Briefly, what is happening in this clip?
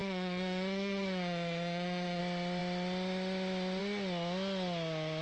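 Gas chainsaw with a long bar cutting through the base of a tree stump at high revs, the engine note sagging and recovering as the chain loads up in the wood.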